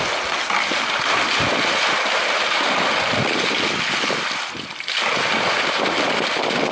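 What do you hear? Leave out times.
Water splashing in a concrete water tank as someone swims, with wind buffeting the microphone.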